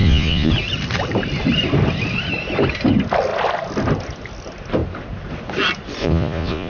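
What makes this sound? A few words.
water splashing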